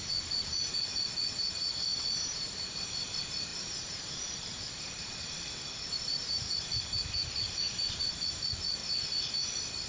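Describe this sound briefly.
Insect chorus.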